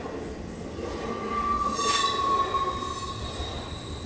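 Coal train hopper cars squealing metal on metal over a low rumble, with a steady high whine and one loud shrill squeal about halfway through.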